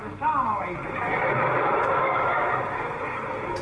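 A theatre audience laughing, on an old bandwidth-limited live recording. The laughter swells after a brief bit of a man's speech at the start, peaks about halfway, and dies away toward the end.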